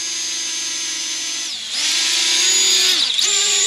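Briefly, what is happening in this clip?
Parrot Anafi quadcopter's motors and propellers whining as it comes down to be caught by hand.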